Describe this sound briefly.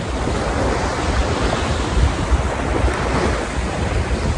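Small ocean waves breaking and washing up a sandy beach.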